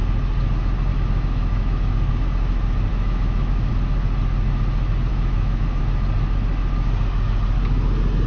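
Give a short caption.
John Deere 6930 tractor's six-cylinder diesel engine running steadily while pulling a cultivator, with a steady high whine over the deep engine sound.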